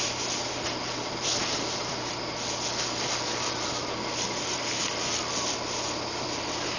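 A ragdoll kitten's paws and claws scratching and rustling on a quilted fabric blanket as it crawls: a string of short, dry scratchy sounds over a steady low hiss, dying away near the end.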